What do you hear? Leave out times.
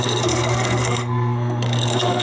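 Drill press running, spinning a bolt loaded with metal sleeves while a hand file is held against them to grind down tack welds: a steady motor hum under the scraping rasp of the file on the turning steel.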